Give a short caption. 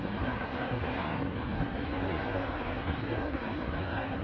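Twin jet engines of a Boeing 777 freighter at takeoff thrust during the takeoff roll and lift-off. A steady loud jet noise carries whining tones that slowly fall in pitch.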